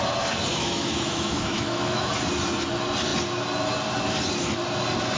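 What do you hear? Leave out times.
Wet/dry shop vac running steadily, its motor whining under a rush of air as the hose end is worked over carpet to suck up vomit.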